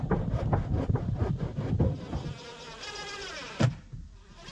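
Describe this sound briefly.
Power tools working wood: a buzzing motor that speeds up and slows down several times, over rapid clattering.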